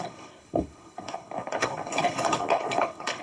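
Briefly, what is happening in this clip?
Plastic toy packaging being handled and opened: a quick, uneven run of sharp clicks, crackles and rustles as small Bakugan parts are taken out.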